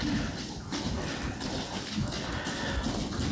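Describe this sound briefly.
Horse walking on the sand footing of an indoor arena, with a run of soft, irregular hoofbeats. A plastic container is dragged behind on a rope and scrapes over the sand.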